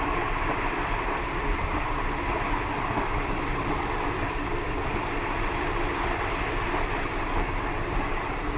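Steady rolling noise of a moving express passenger train's steel wheels running over the rails, heard at the open rear door of the last carriage.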